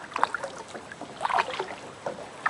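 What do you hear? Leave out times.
Paddle strokes in river water.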